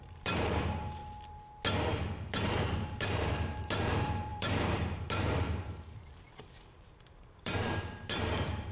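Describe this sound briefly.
Hammer striking a steel pin punch to drive the lock pins out of a mini excavator's track sprocket shaft, which is clamped in a vise.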